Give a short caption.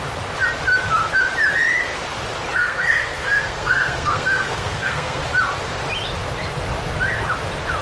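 Birds calling with short rising whistles and chirps over a steady rush of water.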